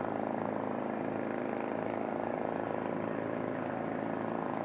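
Engine running steadily and loudly, with an even low hum underneath and no change in speed.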